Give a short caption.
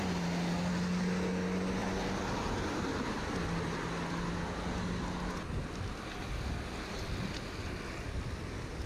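Wind rushing over the microphone of a moving bicycle, with road traffic alongside.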